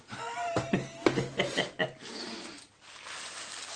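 Rolled oats poured from their bag into a kitchen scale's plastic bowl: a steady rustling hiss in the second half, with some crinkling of the bag.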